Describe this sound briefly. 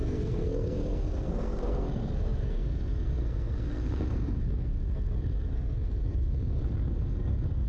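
Kawasaki Ninja 400 parallel-twin engine accelerating hard, its pitch climbing in several steps as it shifts up through the gears.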